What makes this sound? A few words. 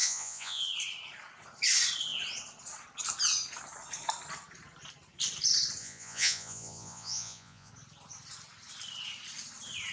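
baby monkey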